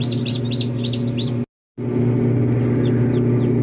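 Newly hatched chicks peeping inside an egg incubator: quick downward-sliding cheeps, several a second, over the incubator's steady hum. The sound cuts out for a moment just before halfway, then the hum resumes with the peeps fainter.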